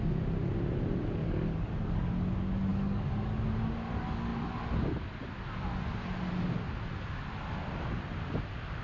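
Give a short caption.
Busy city road traffic: a steady rush of cars and heavier vehicles.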